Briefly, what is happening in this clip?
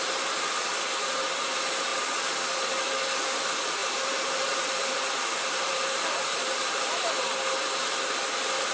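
Servo-controlled double-sided foam cutting machine running.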